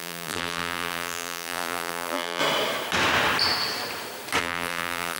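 Basketball bouncing on a hardwood court about five times, irregularly spaced, each bounce echoing through a large, empty arena hall.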